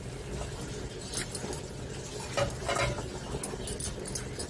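Potato curry simmering in an open pan on a gas stove: faint, scattered pops and clicks, a little stronger about two and a half to three seconds in and again near the end.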